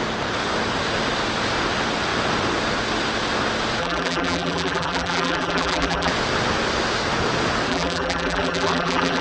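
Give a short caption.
Steady rush of air over the microphone of a camera mounted on a Bixler 2 RC foam plane in flight, with a faint steady hum from its electric motor and propeller underneath.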